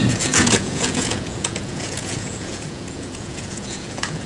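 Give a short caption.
Paper crinkling and rustling as a folded paper dragon puppet is worked by hand, with two louder flurries of crackling.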